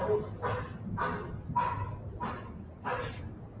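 A handheld eraser wiped back and forth across a whiteboard in about six quick rubbing strokes, one every half second or so.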